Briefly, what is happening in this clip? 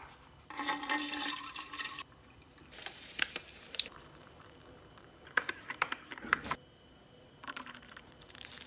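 Hands making an instant cappuccino in a ceramic mug: a sachet tearing open, liquid or powder pouring into the mug, and scattered small clicks and taps from the carton and mug.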